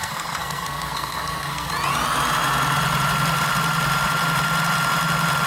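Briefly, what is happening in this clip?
Kenmore 158 sewing machine running with its top cover off, electric motor whining and the needle-bar and shaft mechanism clattering, its freshly cleaned works running well.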